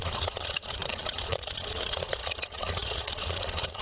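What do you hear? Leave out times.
Felt carbon 29er mountain bike ridden fast on a dirt trail: wind rumbling steadily on the microphone, over tyre noise and frequent sharp rattles and clicks from the bike.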